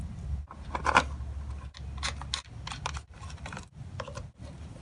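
A few short clicks and scrapes of hand tools and metal and plastic parts as the carburetor linkage and air filter housing are refitted on a small Kohler mower engine, over a low hum. The loudest click comes about a second in.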